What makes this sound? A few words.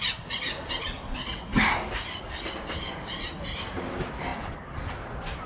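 bird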